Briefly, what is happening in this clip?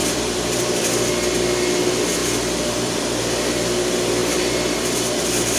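Steady low hum of an electric motor running idle.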